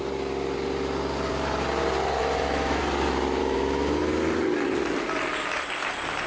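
A small cargo truck's engine comes up from behind and passes close by, growing louder with its pitch rising and falling, and its deep rumble drops away about five seconds in as it pulls ahead. Crackling noise follows once it has passed.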